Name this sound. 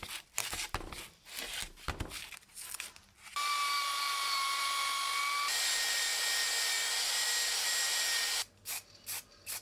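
hammer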